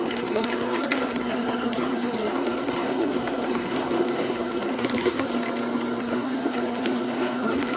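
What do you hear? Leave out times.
Drill press running, its long bit boring down into a thick block of wood.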